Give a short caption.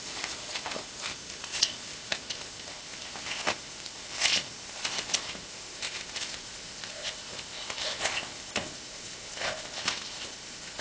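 Thin wooden skewers clicking and scraping against the nonstick plate of a Nichinen takoyaki maker as cooked takoyaki balls are lifted out one by one.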